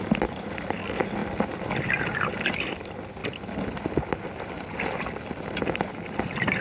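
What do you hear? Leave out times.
Underwater sound picked up by an action camera in its housing on the seabed: a steady crackle of small clicks over water noise.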